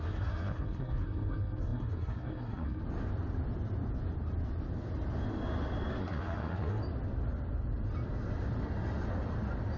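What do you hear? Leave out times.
Double-stack intermodal freight train of container well cars passing close by: a loud, steady rumble of steel wheels rolling on the rails.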